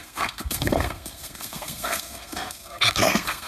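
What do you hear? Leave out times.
A dog panting in irregular breaths while mouthing and tugging at a toy, with scattered knocks and rustles.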